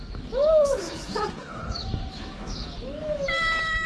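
Stray cats meowing: a short rising-and-falling meow about half a second in, another about three seconds in, then a long, level meow that starts near the end.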